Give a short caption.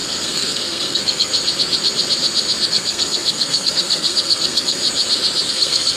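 Male red-throated frog calling for a mate.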